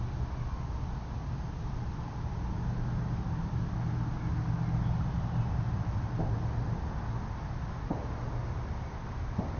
Paved bike trail, Ouabache State Park, Bluffton, IN, USA - Insects and cars
Insects and cars along the paved bike trail, Ouabache State Park, Bluffton, IN
13 April